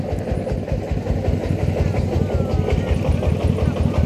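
Single-cylinder diesel engine of a công nông (Vietnamese two-wheel-tractor farm truck) idling, a steady rapid chugging beat.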